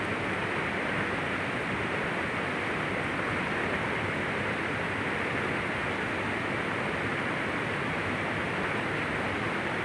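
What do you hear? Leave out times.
Steady rush of a shallow river flowing over rocks.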